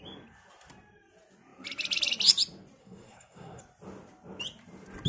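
A caged flamboyan songbird giving a rapid, high chattering burst about one and a half seconds in, with a few short high chirps before and after. Under the calls is a repeated rustling from the bird moving about the cage, and a thump near the end.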